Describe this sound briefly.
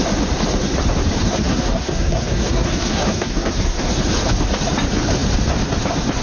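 BR Standard Class 7 'Britannia' steam locomotive 70013 hauling its train, heard from the carriage right behind it: a steady, loud rumble and clatter of coach wheels on the rails, with steam hiss.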